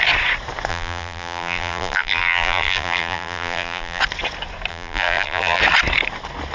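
Leafy branches and brush swishing and scraping against the camera as it pushes through dense undergrowth, in three rustling bursts: at the start, about two and a half seconds in and about five and a half seconds in. Between them, footsteps crunch over twigs and dead leaves with small cracks.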